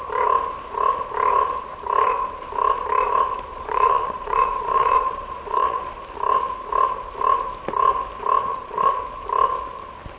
Keszthely, Varosi Park, frog
Hungary, Balaton Lake, Keszthely, frog, rain
Erzsébet királyné St, Hungary, 22 April